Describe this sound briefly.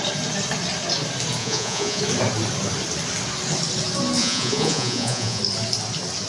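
Rice-flour pakoras deep-frying in hot oil in an aluminium kadai.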